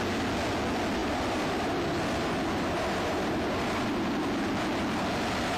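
Tejas fighter's single turbofan jet engine at high power during the takeoff roll and rotation, a loud steady roar that overloads the camcorder microphone and sounds distorted.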